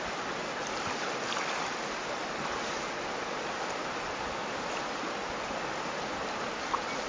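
Steady faint rush of running stream water, with one small click near the end.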